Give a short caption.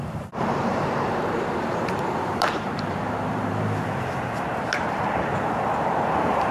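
Softball pitches smacking into a catcher's mitt with sharp single pops.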